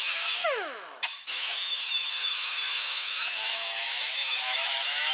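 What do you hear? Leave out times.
Small right-angle Roloc disc grinder grinding the edge of a sheet-metal patch panel in bursts, trimming it a little at a time to fit.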